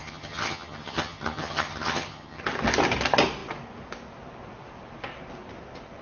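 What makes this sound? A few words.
paper bag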